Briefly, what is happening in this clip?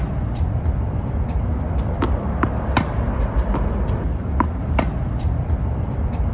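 Tennis ball being struck with a racket and bouncing on a hard court.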